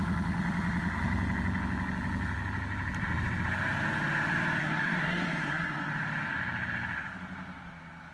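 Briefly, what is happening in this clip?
2015 Chevrolet Camaro RS engine and exhaust as the car drives past and pulls away.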